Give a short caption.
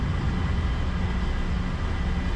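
Jet airliner cabin noise while taxiing: a steady low engine drone and rumble with a faint high whine.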